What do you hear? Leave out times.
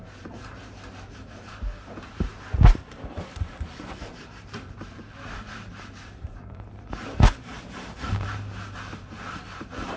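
Typing on a computer keyboard.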